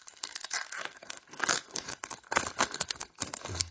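A foil baseball-card pack wrapper being torn open and crinkled by hand: a dense, irregular run of sharp crackles.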